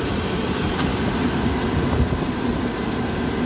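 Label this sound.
backhoe loader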